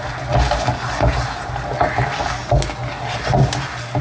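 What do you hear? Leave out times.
Wooden spoon stirring and scraping thick melted gummy candy in a small stainless steel pot, knocking against the pot in irregular clusters of clacks, over a steady low hum.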